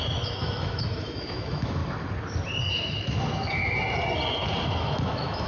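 Sneakers squeaking on a hardwood court as volleyball players shuffle and move: many short high squeaks at different pitches, over dull thuds of feet and balls echoing in a large hall.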